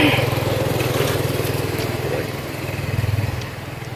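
A vehicle engine running steadily with a low drone, swelling a little about three seconds in and dropping away near the end.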